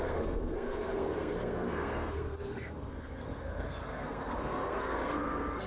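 Steady low traffic rumble and general din, with scattered short, high chirps from small caged songbirds.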